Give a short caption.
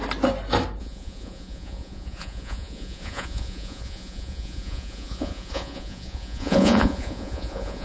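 Kitchen handling sounds as a cardboard box of jelly powder is handled and opened and the powder is poured into a glass bowl: scattered knocks, clicks and rustles.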